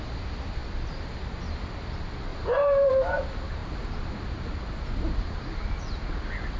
桃米溪, 埔里鎮桃米里, Taiwan - Walking along beside the stream
Walking along beside the stream, Traffic Sound
3 September 2015, 07:37